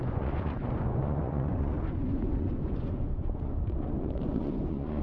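Rushing wind buffeting the microphone as a snowboarder rides fast downhill, a steady low rumble, with the snowboard scraping and hissing over the snow.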